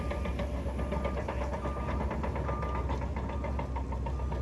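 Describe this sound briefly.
Bulldozer's diesel engine running steadily.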